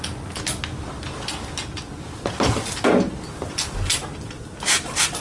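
Love 2 Clean spray mop's microfiber pad rubbing and sliding over a hardwood floor, with scattered knocks and clicks from the mop head. The loudest knock comes about three seconds in, and a quick run of ticks comes near the end.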